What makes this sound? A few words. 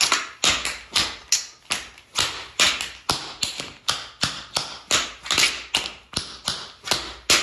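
tap shoes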